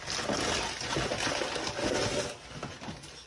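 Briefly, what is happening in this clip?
Paper and tissue paper crinkling and rustling as they are unwrapped and unfolded by hand, in uneven stretches of crackle with small clicks.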